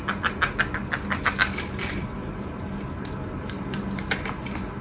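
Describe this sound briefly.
Green-cheeked conure picking and scraping at a sisal rope perch with its beak: soft, scattered scratches and clicks.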